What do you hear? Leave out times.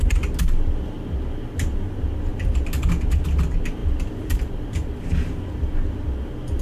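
Typing on a computer keyboard.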